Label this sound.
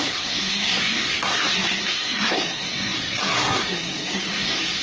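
stir-frying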